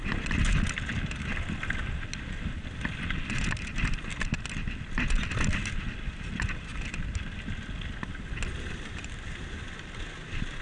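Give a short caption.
Commencal Meta SX2 full-suspension mountain bike ridden fast down a dirt downhill track, heard from a camera on the rider: continuous rattle and clatter of the bike and tyres over the rough ground, with sharp knocks from bumps and landings several times along the way.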